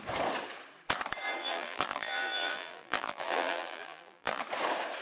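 Shotgun fired in a quick string, about five shots roughly a second apart, each with a long echo off the range berms. After the second and third shots a steel target rings.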